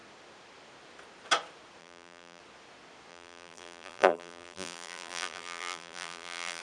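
A light click, then a sharper knock about three and a half seconds in as the cardboard rocket body is set down on a cutting mat, followed by the crinkly rustle of a paper towel rubbed over the rocket to wipe off excess glue.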